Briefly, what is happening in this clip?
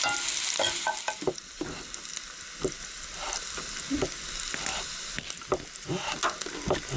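Food frying in a pan on a camp gas stove: diced onion sizzling, with sharp clicks of a knife and spatula.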